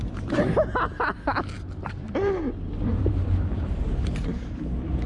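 A few short vocal sounds in the first half, over a steady low rumble of wind on the microphone and street traffic.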